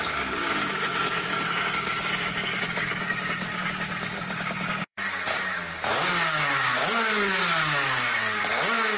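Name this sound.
moped engine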